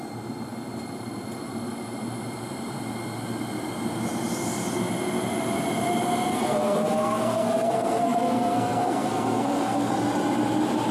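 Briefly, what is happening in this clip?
Electric commuter train pulling out and accelerating. Its traction motors whine, rising steadily in pitch over the rumble of wheels on rail, and the wheels clatter over the rail joints later on.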